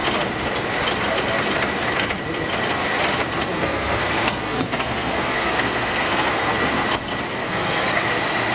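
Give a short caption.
San Francisco cable car on the Powell–Hyde line, rumbling and clattering along its track.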